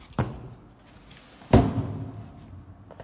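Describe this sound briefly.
Two thumps from a cardboard box being handled and turned.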